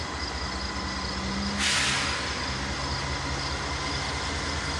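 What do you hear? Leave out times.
Diesel locomotive approaching slowly with its engine running in a low drone.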